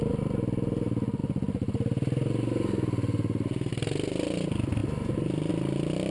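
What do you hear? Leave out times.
A Zongshen 125cc pit bike's single-cylinder four-stroke engine revving up and down as the throttle is worked while riding, with a few short stretches held steadier. Heard close up from a helmet-mounted camera.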